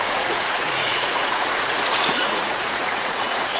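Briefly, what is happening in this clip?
Steady rush of flowing water.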